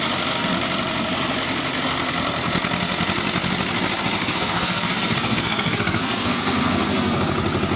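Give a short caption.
Farm tractor engines running. First a tractor farther off, with a regular beat, and a few bird calls over a quieter stretch.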